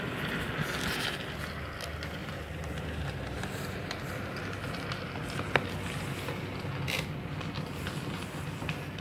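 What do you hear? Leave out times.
HO-scale model steam locomotive running past on the layout track: a steady whirring rumble of its motor and wheels on the rails.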